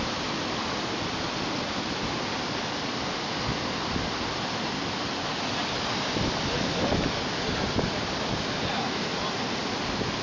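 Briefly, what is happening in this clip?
Steady rush of water running over rocks in a shallow stream.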